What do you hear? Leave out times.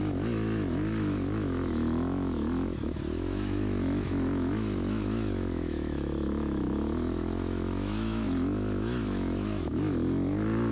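Dirt bike engine running under load on a steep hill climb, its revs rising and falling continually as the throttle is worked.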